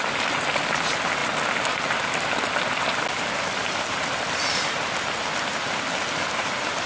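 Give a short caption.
Steady outdoor hiss like rain or running water.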